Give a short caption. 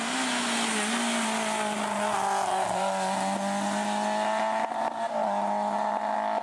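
Rally cars at full throttle on a wet tarmac stage, one after another. Each engine note climbs and steps through the gears as the car approaches, and sharp cracks come from the exhaust.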